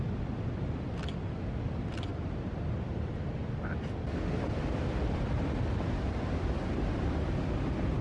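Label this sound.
stream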